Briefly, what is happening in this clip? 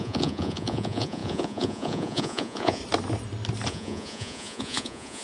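Clicks, taps and light rattles of a Chevrolet Cobalt's plastic door trim and a screwdriver as the door-handle and armrest trim pieces are handled and fitted back.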